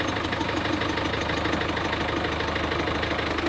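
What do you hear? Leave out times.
A sailboat's port inboard engine running steadily during a timed test run, with an even, rapid beat.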